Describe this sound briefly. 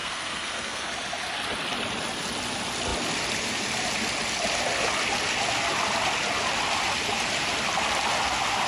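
Shallow rocky stream, its water running and trickling steadily over stones, with a few faint thuds.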